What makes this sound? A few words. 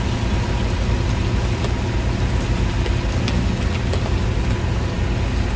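van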